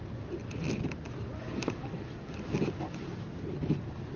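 Bushcraft knife (Dulo Knives Woody) shaving curls down a wooden stick to make a feather stick: about five short scraping strokes of the blade through the wood, roughly one a second.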